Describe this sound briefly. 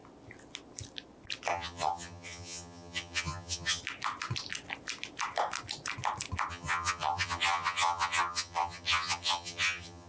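A silicone spatula stirring melted chocolate in a glass bowl, working it until smooth.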